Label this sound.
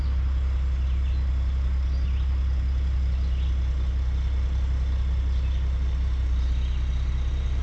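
truck engine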